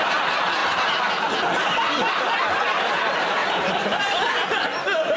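Studio audience laughing, a dense crowd laugh that holds steady throughout.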